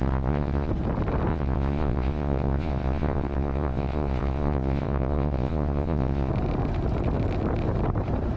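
Loud, steady wind rush over the microphone of a bicycle descending at about 25 mph, with a scatter of small knocks from the bike rolling over rough, patched pavement.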